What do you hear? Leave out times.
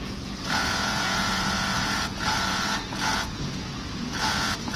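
Industrial automatic waistband sewing machine running in short runs, starting and stopping several times, over a steady low hum.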